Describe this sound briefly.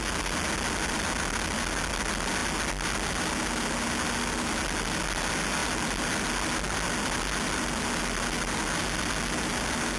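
A 1946 Ercoupe's Continental C-85 flat-four engine running steadily in flight. It is heard from a camera under the belly, with heavy wind rush over it.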